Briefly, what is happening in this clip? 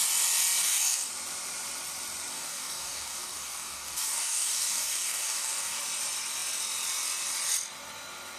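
Automatic wood lathe cutting a spinning wooden pestle blank, the cutter making a loud hissing rasp as it shaves the wood.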